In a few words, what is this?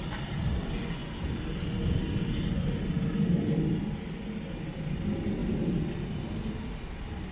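vehicle engine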